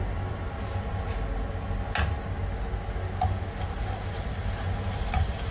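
A spatula stirring shredded cabbage, carrot and beans in a nonstick pan, with a few light clicks against the pan (the sharpest about two seconds in) over a faint sizzle, as the stir-fry is dried out over a high flame.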